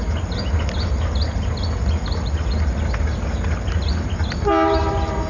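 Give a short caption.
Open-air trackside ambience: a steady low rumble with runs of short, high chirps.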